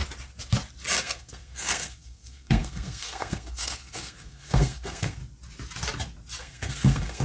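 Stiff cardboard floor sheets faced with wood-plank paper being handled and laid down: rustling and light scraping, with a few soft knocks as sheets are set down.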